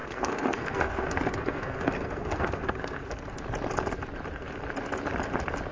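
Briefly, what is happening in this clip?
Egret X electric scooter riding over gravel: the tyres crunch and rattle over the loose stones in a steady noisy stream.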